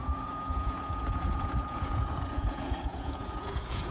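Small electric motor and propeller of a model airplane running up: its whine rises in pitch as the throttle comes up, then holds steady, over an uneven low rumble. Near the end there is a short burst of hiss. The fliers judge the motor short of pull.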